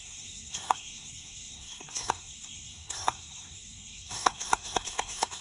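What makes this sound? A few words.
hose spray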